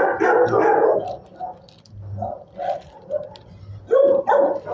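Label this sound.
dog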